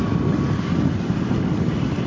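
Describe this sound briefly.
Steady rumble of wind buffeting the microphone, over water washing against shoreline rocks.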